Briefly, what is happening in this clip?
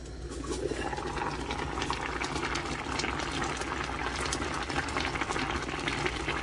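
Spicy stew boiling in an earthenware pot on a gas stove: a steady bubbling simmer that grows louder.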